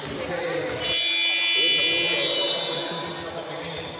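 Gym scoreboard buzzer sounding one steady, high-pitched blast of about two seconds, starting about a second in: the horn that signals a substitution at a dead ball.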